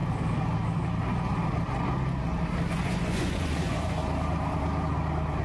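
Motorboat engine running steadily under a rush of wind and water as the boat moves along. About five and a half seconds in it cuts off abruptly and a low animal call, falling in pitch, begins.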